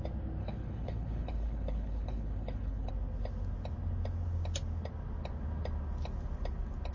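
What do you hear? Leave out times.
Articulated lorry cruising steadily at about 80 km/h on the motorway, heard from the cab: a steady low engine and road rumble.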